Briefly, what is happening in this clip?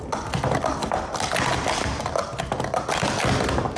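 Rapid clattering of plastic sport-stacking cups being stacked up and down in a fast timed run, a quick irregular stream of clacks.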